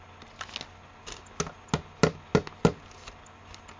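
A run of about ten sharp taps, the loudest five coming evenly, about three a second, in the middle.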